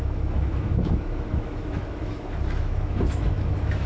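Fishing boat's engine running with a steady low drone, under wind and water noise.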